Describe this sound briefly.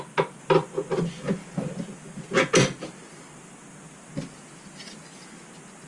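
Clicks and knocks of a gas strut and wooden bracket block being handled and fitted together.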